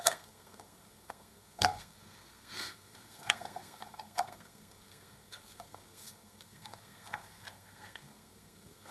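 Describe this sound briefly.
Scattered small clicks and taps from fingers handling small metal parts inside an old Bakelite antenna-rotor control box.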